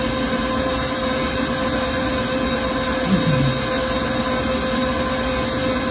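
KitchenAid stand mixer running steadily at one speed with an even motor whine, beating cold butter into the flour mixture for a crumbly shortcake dough.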